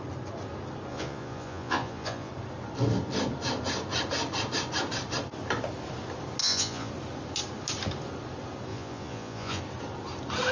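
Small hand saw cutting through a 6 mm wooden dowel to trim it flush with a drawer front: a run of quick back-and-forth scratchy strokes, a few sharp knocks in the middle, and more strokes near the end.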